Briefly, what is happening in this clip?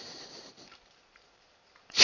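A person's breathing and nose sounds.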